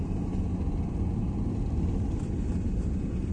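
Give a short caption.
Steady low engine rumble of a vehicle, heard from inside its cab.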